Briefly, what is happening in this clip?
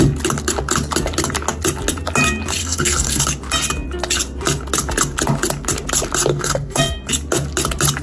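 A metal fork beating a wet banana-and-egg batter in a metal mixing bowl.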